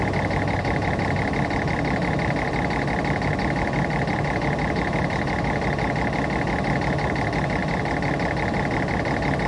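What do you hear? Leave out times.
Scania K380 coach's diesel engine idling steadily while parked.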